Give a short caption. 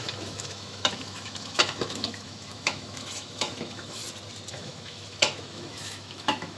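Wild bolete mushrooms sizzling steadily as they fry in a pan, stirred with a wooden spatula.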